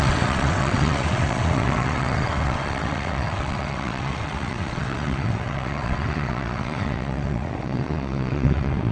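Wind buffeting the phone's microphone outdoors: an uneven low rumble under a steady hiss.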